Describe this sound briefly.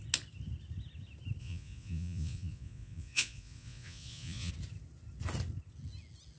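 Hand pruning shears snipping orange tree branches.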